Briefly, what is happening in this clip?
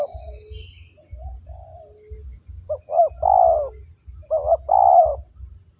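Spotted dove cooing over and over.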